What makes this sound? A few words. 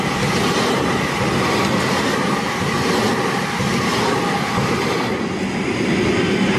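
tram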